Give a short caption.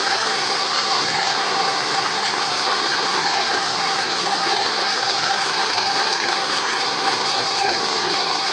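Tractor engine running steadily under load as it drives a cassava harvester's digger and chain conveyor through the soil.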